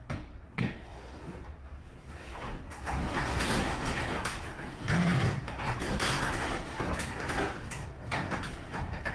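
Sectional garage door lifted by hand, rolling up its tracks with a rattling rumble for several seconds, its weight carried by newly installed torsion springs; a sharp knock near the end.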